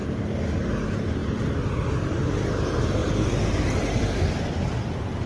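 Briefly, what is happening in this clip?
Street traffic: motorcycle and car engines passing.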